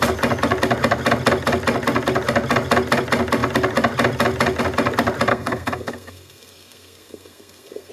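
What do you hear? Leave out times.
Jensen 25 G model steam engine running fast, a rapid steady chuffing clatter of steam exhaust and moving parts.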